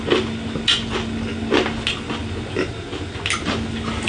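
Chewing of crunchy rolled tortilla chips (Takis Fuego): faint, irregular crunches every second or so.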